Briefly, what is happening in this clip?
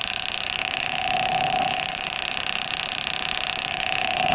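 Power engraving handpiece buzzing with a steady high-pitched tone that starts and stops as the graver cuts fine lines into the coin, over a constant hiss.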